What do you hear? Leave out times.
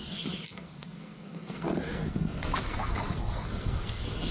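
Water sloshing against a fishing kayak's hull, with wind rumbling on the microphone and a few sharp knocks.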